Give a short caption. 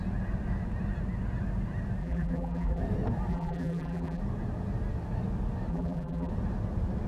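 A large flock of migrating geese calling together: a dense, continuous chorus of overlapping honks, with a steady low rumble underneath.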